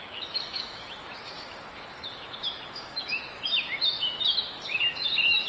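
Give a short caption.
Songbirds singing: rapid, high chirps and trills in near-continuous phrases, broken by a few short lulls.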